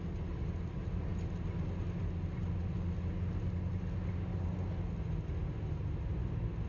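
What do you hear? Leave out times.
Steady engine and road noise of a Nissan cruising on a highway, heard from inside the cab.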